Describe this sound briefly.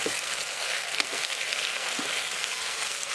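Chopped leafy greens sizzling in a metal wok over a wood fire, stirred with a metal ladle that clicks against the pan a few times.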